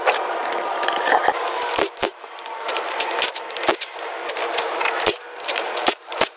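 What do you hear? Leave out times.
Cordless impact wrench whirring as it spins lug nuts off a truck wheel, with sharp metallic clicks and rattles from the loose nuts and socket.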